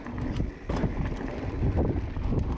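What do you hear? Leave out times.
Wind buffeting the microphone of a camera on a moving mountain bike, over tyres rolling on rock and dirt and the bike rattling and knocking over bumps.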